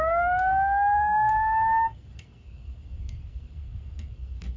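Simplex 4903-9167 fire-alarm speaker sounding one slow-whoop evacuation tone: a sweep that rises quickly from low to high pitch, levels off and cuts off suddenly about one and a half seconds in. Faint ticks come about once a second from the flashing xenon strobe.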